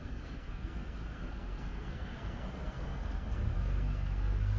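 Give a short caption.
City road traffic passing, a steady noise of cars.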